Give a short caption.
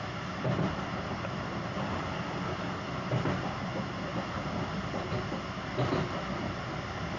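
Tram running at top speed, heard from inside the car: a steady rumble of wheels on rail.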